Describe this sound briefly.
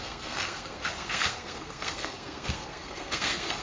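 Footsteps crunching and rustling through dry leaf litter, irregular crackling steps down a slope.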